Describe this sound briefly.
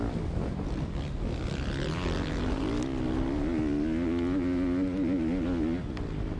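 Single-cylinder four-stroke engine of a Honda CRF450R motocross bike at race pace, heard from on board. Its pitch climbs and drops over and over as the throttle is opened and chopped through the gears.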